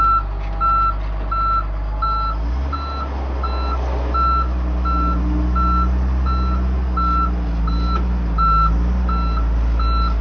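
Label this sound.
truck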